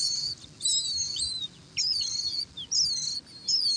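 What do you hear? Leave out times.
Skylark nestlings begging for food.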